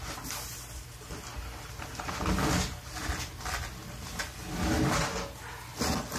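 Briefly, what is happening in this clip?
Heavy cardboard box holding a rear-tine tiller being dragged off a pickup's tailgate and walked on its corners across asphalt: a series of short cardboard scrapes and knocks.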